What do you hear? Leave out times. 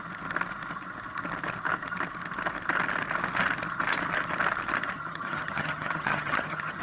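BMW R1200GS boxer-twin engine running steadily while the motorcycle rolls down a rocky dirt track, its tyres crunching and knocking over loose stones.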